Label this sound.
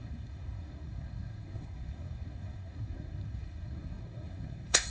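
scissors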